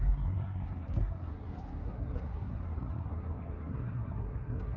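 Steady low rumble and hum inside a moving cable car cabin clamped to its haul cable, with a few faint clicks.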